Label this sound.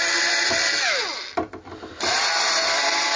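electric screwdriver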